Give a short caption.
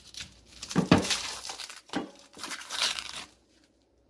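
Cling film being peeled and torn off foam meat trays, with crinkling and handling noises.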